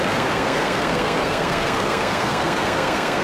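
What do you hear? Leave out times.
Building-implosion demolition charges going off.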